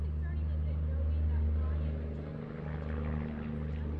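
A steady low engine drone, loudest in the middle and easing off a little past halfway, with a faint voice over it.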